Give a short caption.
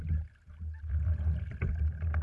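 Sliding-seat rowing wherry under way: water rushing and slapping along the hull, and the oars working in their oarlocks with scattered knocks.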